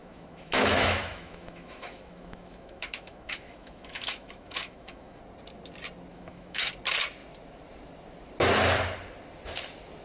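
Two shots from a Winchester 1873 lever-action rifle, about eight seconds apart, each trailing off briefly. Between them comes a run of sharp metallic clicks and clacks as the rifle's action is handled.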